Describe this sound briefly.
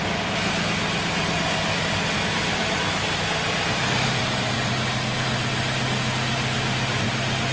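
Fuel-injected LT1 V8 of a 1954 Chevrolet Bel Air restomod idling steadily.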